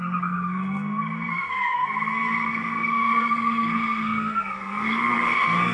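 FSO Polonez with a 1.4-litre 16-valve engine revving up and held at high revs while its tyres squeal in a long drift. The engine note dips and picks up again a few times, and the squeal grows louder near the end.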